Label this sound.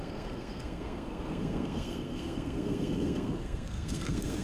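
wind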